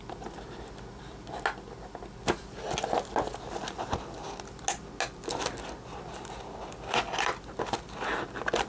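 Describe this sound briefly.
Plastic shrink-wrap being peeled and torn off a cardboard software box, giving irregular crinkling and crackling with small clicks.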